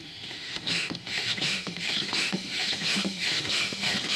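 A hand-press bottled-water pump fitted to a plastic jerry can is worked, sending a stream of water splashing into a bowl from about a second in, with an irregular patter. The modified pump audibly leaks air as it is pressed.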